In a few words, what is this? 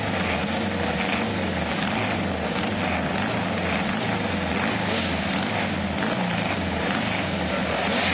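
motorcycle engine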